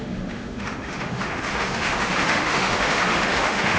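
Audience applauding, the clapping swelling over the first two seconds and then holding steady.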